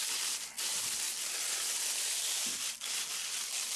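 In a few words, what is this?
plastic bag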